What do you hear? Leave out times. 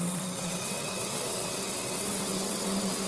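Turbocharged engine of a John Deere super/pro stock pulling tractor running hard under load.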